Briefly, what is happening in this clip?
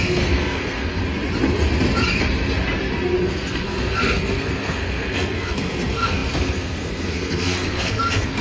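Freight train of empty coal hopper cars rolling past at close range: a steady rumble of steel wheels on rail, broken by clicks and clanks from the cars.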